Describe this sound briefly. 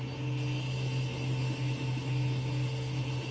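Creality CR-10S 3D printer printing a first layer: its fans give a steady low hum, and a stepper-motor whine comes and goes in short stretches as the print head moves.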